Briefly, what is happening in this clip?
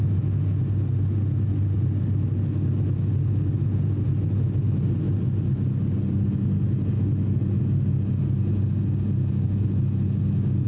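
Cabin noise of an ATR 42-600 in its climb after takeoff: the Pratt & Whitney Canada PW127 turboprops and propellers droning steadily beside the window.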